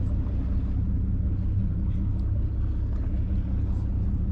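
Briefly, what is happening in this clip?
Party fishing boat's engine running with a steady low drone, with scattered light clicks on top.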